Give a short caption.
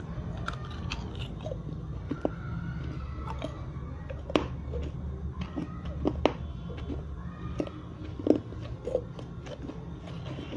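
Close-miked biting and chewing of a wet terracotta clay-pot piece.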